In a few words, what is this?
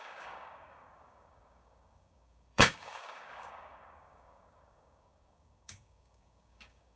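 revolver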